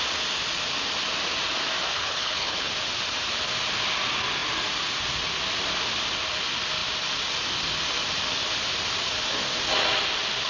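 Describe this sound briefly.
A steady, loud hiss of shop background noise.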